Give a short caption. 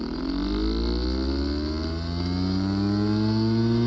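Hard drive with a physically damaged disk assembly powering up. A brief loud buzz comes first.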